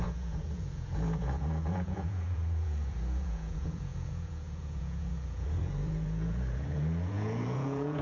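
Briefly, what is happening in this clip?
Mercedes E200's turbocharged four-cylinder engine revved repeatedly through its modified exhaust with AMG tips, each rev rising and falling, the sound still close to stock.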